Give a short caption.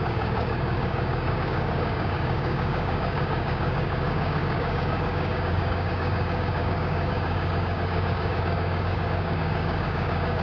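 Cummins six-cylinder diesel engine of a 1971 Ford grain truck idling steadily.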